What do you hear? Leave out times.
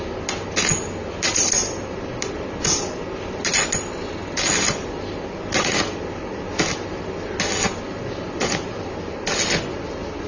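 Stick (arc) welder striking a string of short tack welds on a notched, bent square hollow steel tube.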